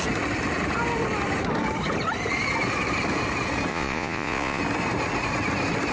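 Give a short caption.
Children's battery-powered pink Barbie ride-on Jeep driving on asphalt, its small electric motor whining steadily under the rumble of its plastic wheels; its owner fears the battery is close to dying.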